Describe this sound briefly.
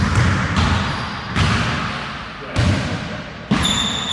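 Basketballs bouncing on a hardwood gym floor.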